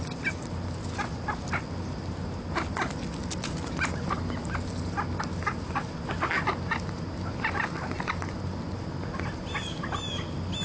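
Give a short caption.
Mallards feeding close by, giving runs of short, soft quacks, over a steady low hum.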